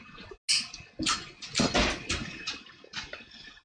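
Sharp clicks from a pipe lighter being handled and lit: three stronger ones about half a second apart, starting just under a second in, then a few softer ticks.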